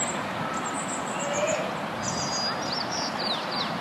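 Birds chirping in short, high twitters, with a few quick downward-sweeping notes near the end, over steady low background noise.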